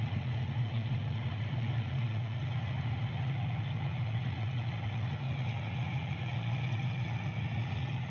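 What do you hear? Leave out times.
New Holland 1545 combine harvester running steadily as it cuts standing rice.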